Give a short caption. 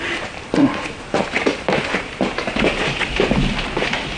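Handling noise as a car bonnet is carried and set down on a paint stand: scattered light knocks and a rustling, crinkling covering.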